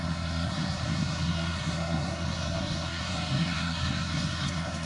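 Ropa Tiger 4 self-propelled sugar beet harvester running steadily while lifting beets, a low, even engine drone. A few faint ticks come near the end.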